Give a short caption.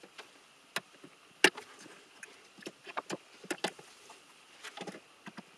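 Irregular sharp clicks and small taps of parts and tools being handled on a Macintosh Classic II logic board: components being pried and pulled from the board, over a faint steady high whine.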